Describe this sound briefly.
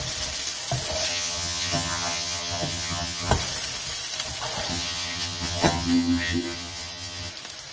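Sliced potatoes sizzling steadily in hot fat in a frying pan.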